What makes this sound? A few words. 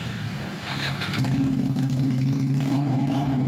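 motorcycle engine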